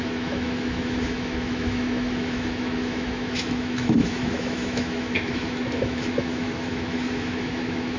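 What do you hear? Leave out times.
Steady low electrical hum, as from a fan or appliance, with room hiss.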